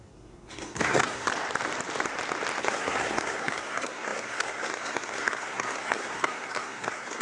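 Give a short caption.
An audience applauding.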